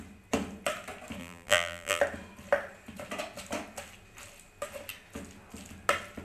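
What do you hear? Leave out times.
A metal spoon clacking and scraping against a stainless steel bowl while mashing soft boiled vegetables.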